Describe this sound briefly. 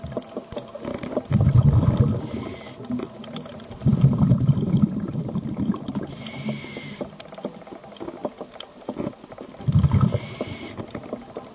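Scuba diver breathing through a regulator underwater: a short hiss on each inhale.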